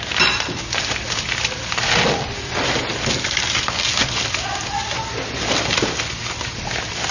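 Plastic wrapping crinkling and rustling, with snips of scissors, as the plastic bag around a tub of seasoning is cut open by hand.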